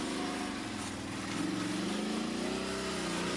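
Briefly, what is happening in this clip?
ATV engine running while riding, heard close from the machine itself.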